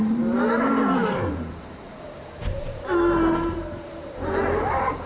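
Sound-designed calls of a feathered Deinocheirus: three pitched, moo-like cries. The first is long, lasts almost two seconds and sinks in pitch at its end; two shorter calls follow in the second half. They are a display meant to impress a rival, not an attack.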